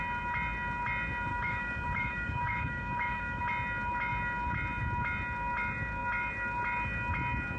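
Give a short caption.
Railway level crossing warning bells ringing in a fast, even rhythm, signalling that a train is approaching and the crossing is closed. An uneven low rumble runs underneath.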